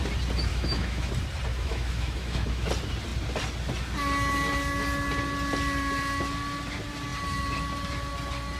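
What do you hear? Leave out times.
Passenger cars rolling past on the rails, wheels clicking over the rail joints, with brief squeals.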